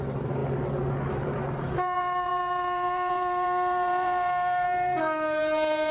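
British Rail Class 92 electric locomotive arriving at walking pace with a low steady hum and rumble, then sounding its horn from about one and a half seconds in: a long held note that drops to a lower note about three seconds later.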